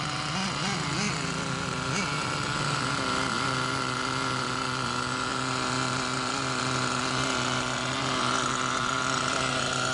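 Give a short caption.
Small glow-fuel (nitro) engine of a VRX-2 RC buggy idling steadily with the car standing still.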